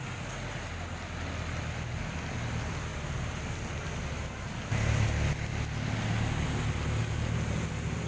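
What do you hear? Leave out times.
Steady rain falling on a wet street.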